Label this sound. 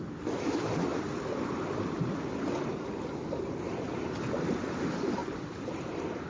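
ocean waves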